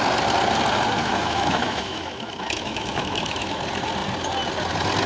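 Diesel tractor engine running steadily while it works a front loader, with a few clatters, dipping a little in loudness about halfway through.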